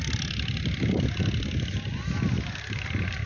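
Indistinct voices of people some way off, over a steady low rumble.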